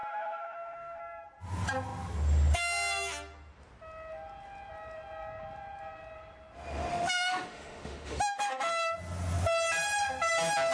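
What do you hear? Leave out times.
Railway locomotive horns sounding several times.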